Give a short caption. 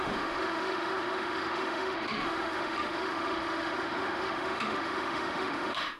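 Electric hoist lifting an engine: the motor is jogged in two short bursts.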